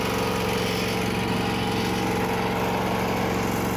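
Exmark walk-behind mower's engine running steadily at an even speed.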